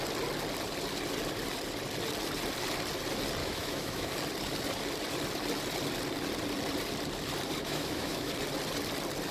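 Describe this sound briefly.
Heavy rain hitting a moving car's windshield and roof, with tyres hissing on the flooded road, heard from inside the car. A steady, even rush of noise.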